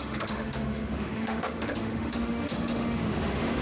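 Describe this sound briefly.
Scattered metallic clicks from a combination wrench turning the nut of a bushing puller, which is pressing a new lower suspension-arm bushing into place. Under them, a vehicle engine runs and grows steadily louder.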